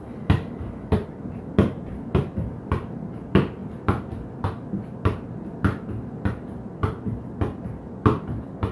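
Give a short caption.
Soccer ball juggled with bare feet.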